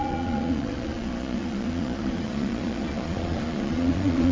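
A bell chime dying away in the first second, then the steady hum of a motor vehicle running, with a low engine tone that wavers in pitch.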